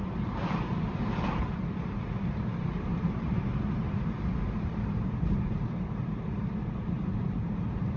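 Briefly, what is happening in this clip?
Classic American car's engine running low and steady while cruising, heard from inside the cabin, with a few brief clicks or rattles.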